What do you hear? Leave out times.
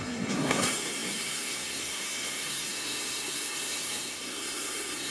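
AC TIG welder arc on aluminium tubing, a steady electrical buzz with a bright high edge.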